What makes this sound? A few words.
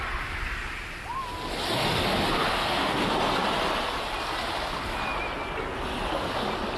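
ocean waves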